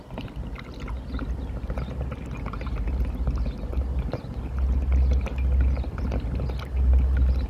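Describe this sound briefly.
Black swan dabbling its bill in a mug of tea.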